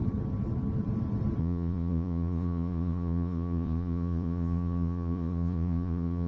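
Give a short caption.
Airbus A350-1000's Rolls-Royce Trent XWB engines running steadily, heard inside the cabin as an even low drone with a steady hum above it, with no spool-up.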